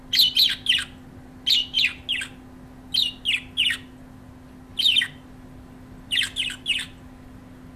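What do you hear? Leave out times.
Pet budgerigar chattering: rapid bursts of high warbles, chirps and squawks, the speech-like chatter of a talking budgie.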